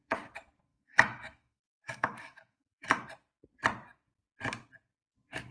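Kitchen knife slicing petai (stink beans) on a wooden chopping board: separate cuts, each a short knock of the blade onto the wood, about once a second.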